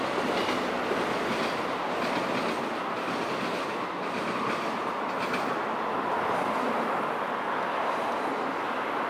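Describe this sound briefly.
JR E233-3000 and E231-1000 series electric commuter train running past, its wheels beating a regular clickety-clack over the rail joints.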